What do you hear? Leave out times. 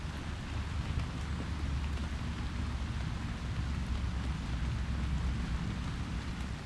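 Steady hiss of water with a low rumble underneath and a few faint clicks.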